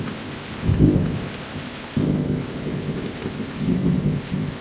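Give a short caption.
Heavy rain falling steadily, with thunder.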